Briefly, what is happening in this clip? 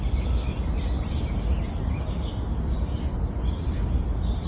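Outdoor ambience: a steady low rumble with faint, short bird chirps scattered throughout.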